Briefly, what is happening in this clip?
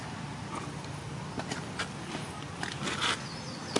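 Birds chirping in short high notes.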